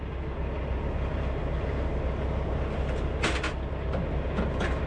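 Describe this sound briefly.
Semi truck's diesel engine idling steadily.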